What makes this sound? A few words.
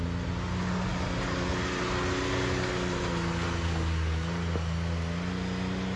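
UTV engine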